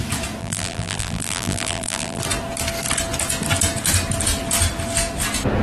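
A cat chewing and tearing blades of cat grass: a quick, irregular run of soft, crisp clicks and snaps that stops about two-thirds of the way through, leaving quiet room tone.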